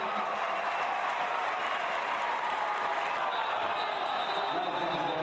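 Crowd noise in an indoor arena: a steady, loud din of many voices talking and calling out at once, with no pauses.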